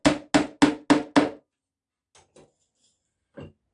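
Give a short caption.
Small hammer driving small nails through a steel runner strip into a wooden beehive box.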